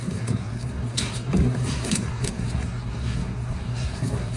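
Plastic wiring harness connectors inside a car door being handled and pushed together: a handful of sharp plastic clicks and light rattling, the loudest click a little under one and a half seconds in.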